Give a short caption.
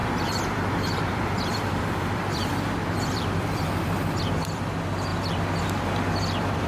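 Street traffic: a vehicle engine idles with a steady low hum while small birds chirp repeatedly in short, high, falling notes.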